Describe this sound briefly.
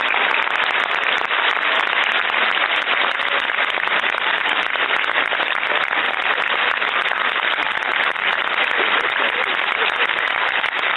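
Seated audience applauding steadily, a dense unbroken clapping.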